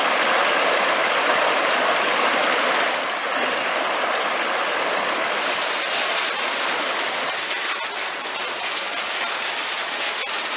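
Water rushing through the chute and churning the horizontal wooden wheel of a traditional water mill. About three seconds in it gives way to the mill room, and from about five and a half seconds in grain poured into the hopper and trickling onto the turning millstone makes a bright hissing rattle.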